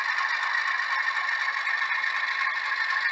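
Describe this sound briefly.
Model railroad train running on its track: a continuous rattle and scrape of the model's wheels on the rails, with a faint steady hum under it.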